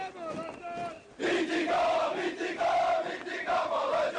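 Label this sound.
soldiers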